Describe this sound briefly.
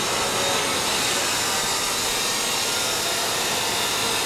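Steady hissing rush of an automotive lift being lowered, with no engine running.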